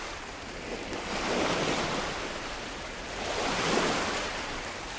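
Sea waves washing onto a sandy beach, swelling twice and falling back.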